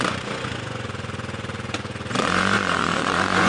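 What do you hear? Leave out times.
KTM 530 single-cylinder four-stroke dirt bike engine idling.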